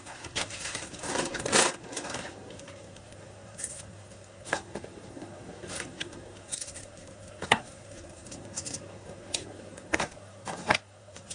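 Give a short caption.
A metal spoon scraping and clinking irregularly against a ceramic bowl as soft cheese is stirred together with chopped dill, over a steady low hum.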